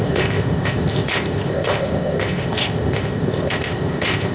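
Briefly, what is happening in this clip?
Raw, uncooked long-grain basmati rice being chewed close to the mouth: a dense, irregular run of small sharp crunches as the dry grains crack between the teeth.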